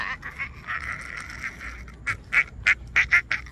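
A woman's long, raspy scream of joy, followed by about half a dozen short, sharp cries.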